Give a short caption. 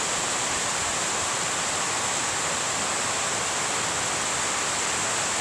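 Heavy rain falling steadily on trees, grass and leaves as an even, unbroken hiss.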